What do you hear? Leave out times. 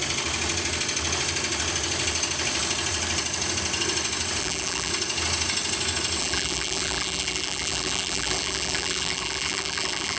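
Lathe running at a little over 700 RPM.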